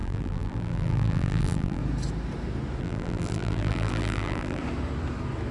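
Steady low rumble of road traffic and vehicle engines, with a few short, light metallic clicks from a tool working a motorcycle's ignition lock.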